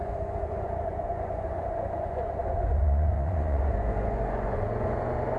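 UAZ-469 off-roader's engine pulling through snow, revving up about halfway through and holding at the higher revs.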